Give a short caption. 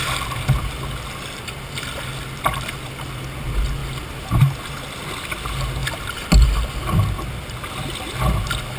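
Jackson Coosa kayak moving across flat water.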